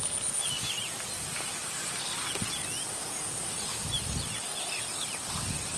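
Open-field ambience: small birds chirping in short, scattered high calls over a faint, steady, high-pitched insect buzz, with a few low, muffled rumbles now and then.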